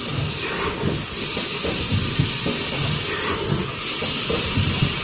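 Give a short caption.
Automatic folding-mask production line running: a steady hiss and a dense mechanical clatter.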